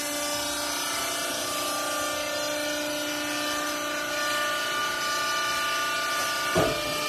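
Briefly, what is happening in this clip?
Hydraulic pump and motor of a vertical clothing baler running with a steady whine.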